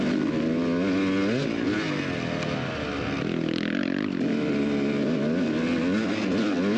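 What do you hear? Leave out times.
Dirt bike engine revving hard and backing off over and over.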